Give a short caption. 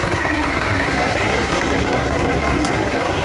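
JCB backhoe loader's diesel engine running steadily while its front loader bucket is held up against the side of a log-laden lorry.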